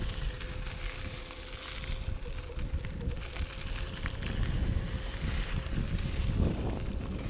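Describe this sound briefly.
Bicycle ride on a paved greenway: wind on the microphone and a constant low rumble of riding.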